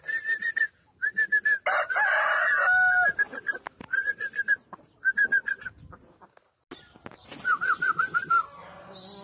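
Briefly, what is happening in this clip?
Chickens calling in a run of short, repeated clucks.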